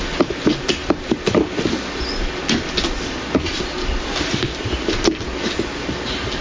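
A large mass of fluffy slime made from glue and shaving cream, squelching and popping with many small irregular crackles as it is squeezed and folded by hand.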